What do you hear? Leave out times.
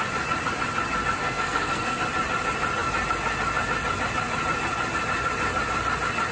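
Yongwon SP300 cone crusher running at 1050 rpm and crushing gravel: a loud, steady machine noise with a high whine over it.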